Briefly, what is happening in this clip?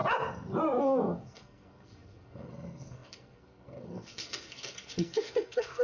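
Pembroke Welsh corgi "singing": drawn-out whining, howl-like calls that waver in pitch.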